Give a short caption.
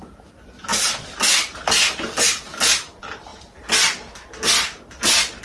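Handheld trigger spray bottle squirting neem oil solution onto a houseplant's leaves.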